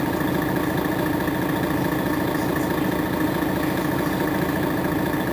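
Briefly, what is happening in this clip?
Mercedes-Benz Citaro G C2 articulated bus engine idling steadily while the bus stands still.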